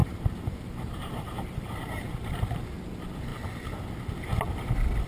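Low, steady wind and water noise around a small fishing boat, with a few light knocks at the start and one sharp click near the end.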